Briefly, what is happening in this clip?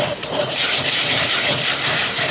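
Wooden pestle working millet in an earthenware bowl.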